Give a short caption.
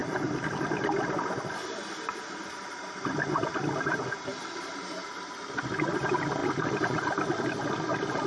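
Scuba diver breathing through a regulator underwater: a brief hiss on each inhale.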